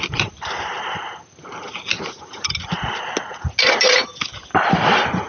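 Horse hoof being worked with hand tools: short scraping strokes of a hoof knife paring the sole, with a few sharp clicks and a louder scrape about four seconds in. Near the end a farrier's rasp starts filing across the hoof in quick, loud strokes.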